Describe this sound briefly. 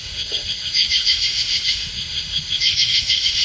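Night insects calling in rhythmic bouts of rapid high-pitched pulses.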